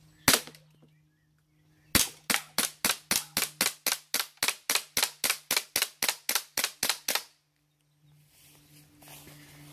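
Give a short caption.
CO2-powered blowback Luger P08 replica pistol firing.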